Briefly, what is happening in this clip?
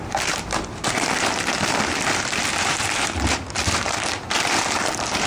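Clear plastic packaging bag crinkling and rustling as it is pulled off a desk lamp's base.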